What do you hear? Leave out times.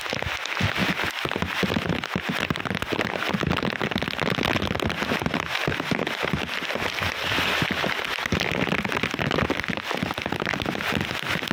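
Typhoon rain pouring and storm wind gusting through banana plants, a dense steady rush that swells louder several times.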